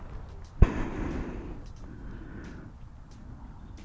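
A single sharp knock about a second in, followed by rustling and handling noise that fades away.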